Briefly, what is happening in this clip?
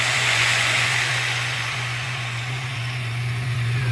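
Angle grinder with a worn-down disc grinding a weld bevel into a steel sprocket and taking off its black scale as the sprocket turns in a lathe chuck.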